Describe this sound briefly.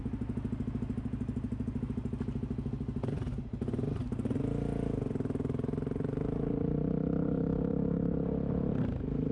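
Suzuki DR-Z400S single-cylinder four-stroke engine breathing through an MRD Z-Pro exhaust with its quiet baffle fitted.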